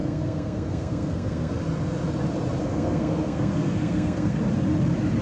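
Steady rumbling noise with a constant low hum running through it, unbroken throughout.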